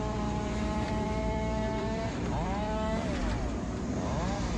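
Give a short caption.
Mini excavator's diesel engine running steadily.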